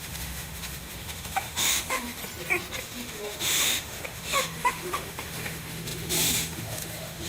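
Two-week-old boxer puppies whimpering in short, high, gliding squeaks scattered throughout, with three louder breathy whooshes in between.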